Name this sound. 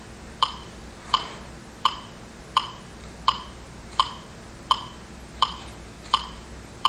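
metronome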